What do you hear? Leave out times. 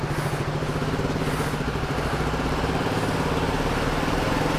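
KTM motorcycle engine running steadily at low road speed, with road noise, as the bike is ridden slowly over rough gravel.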